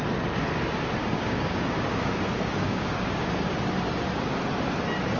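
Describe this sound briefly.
Busy city street ambience with steady road traffic noise.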